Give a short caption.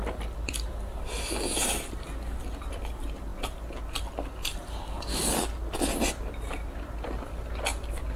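Close-miked chewing and biting of a crisp hand-held scallion pancake with lettuce: a steady run of small crunches and mouth clicks.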